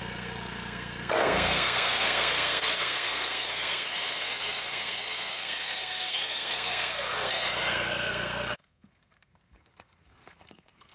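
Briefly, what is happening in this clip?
A steady machine hum.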